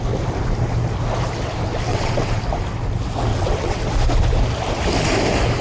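Waves washing in at the water's edge of a tidal inlet, with wind noise on the microphone; one wave's wash swells up about five seconds in.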